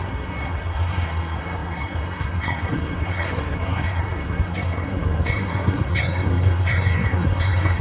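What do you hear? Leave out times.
Norfolk Southern diesel-electric freight locomotives approaching and passing with a steady low engine drone, growing louder.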